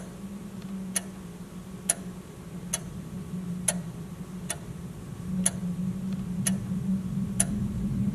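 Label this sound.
clock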